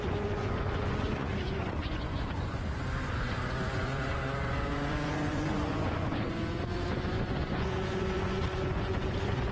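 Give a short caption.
Rotax 125cc two-stroke kart engine heard from on board at racing speed.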